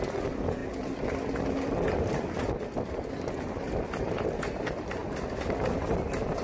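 Wind buffeting the microphone outdoors: an uneven rush with scattered small ticks.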